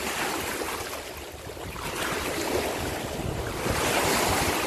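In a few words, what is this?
water waves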